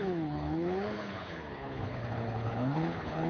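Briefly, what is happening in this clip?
Arctic Cat snowmobile engine under way through deep powder.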